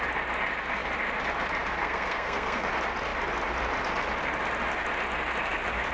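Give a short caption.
Lionel O-gauge model trains running on Fastrack, a steady rushing noise of wheels on the track with a low motor hum underneath.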